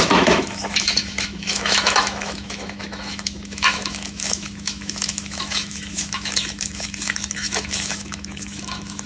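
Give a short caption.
Live mud crabs being handled in a stainless steel basin: their shells and claws clatter and scrape against the metal in irregular bursts.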